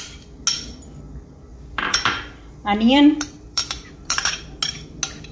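Metal spoon scraping and tapping inside a small ceramic bowl, giving repeated sharp clinks, closer together in the second half, as chopped vegetables are knocked out of it.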